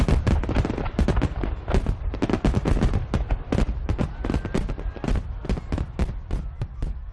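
A rapid, irregular run of loud cracks and bangs, several a second, thinning out near the end.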